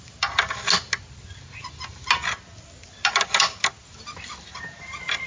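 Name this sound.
scissor jack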